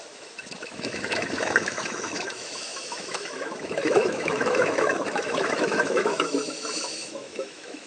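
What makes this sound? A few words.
scuba bubbles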